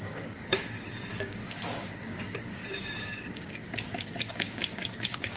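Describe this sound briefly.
Wire whisk beating eggs and sugar in a ceramic bowl, its wires clicking against the bowl's side as the sugar is worked in to dissolve.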